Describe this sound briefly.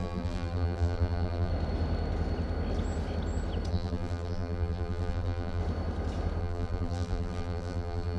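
Diesel freight locomotive running as it creeps forward at low speed.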